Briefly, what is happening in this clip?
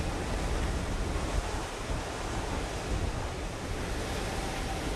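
Hurricane wind buffeting the microphone with a low rumble.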